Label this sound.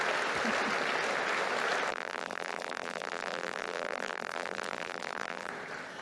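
applause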